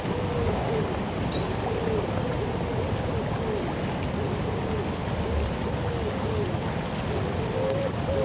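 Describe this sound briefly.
Birds singing: bursts of quick, high chirps come again and again, alongside a low call repeated in a slow series of rising-and-falling notes. A steady low rush of flowing river water runs underneath.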